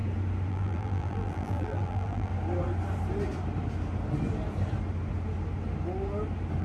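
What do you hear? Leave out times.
Kinkisharyo P3010 light rail car running along the track, heard from inside the passenger cabin: a steady rumble.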